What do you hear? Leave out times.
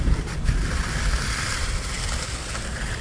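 Wind rumbling on the microphone.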